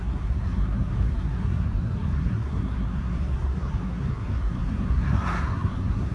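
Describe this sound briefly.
A car driving along, with a steady low rumble of road and engine noise and a few brief swishes.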